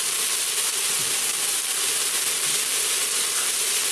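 Diced onion and green bell pepper sizzling in melted butter in the pot of an electric pressure cooker: a steady, even hiss.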